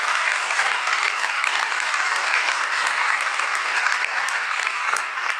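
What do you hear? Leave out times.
Audience applauding.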